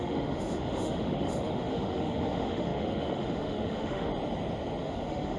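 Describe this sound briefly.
Surf breaking and washing over coastal rocks: a steady rush of noise.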